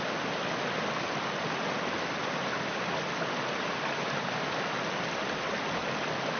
La Côte-de-Gaspé Regional County Municipality, QC, Canada - Steam with bubble at the Forillon park
Steam with bubble at the Forillon park
REC: Zoom H4N